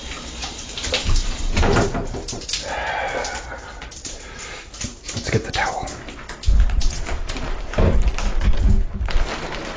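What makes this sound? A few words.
bath water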